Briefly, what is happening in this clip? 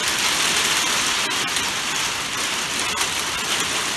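Typhoon rain pouring steadily as an even hiss, with a few faint ticks of drops.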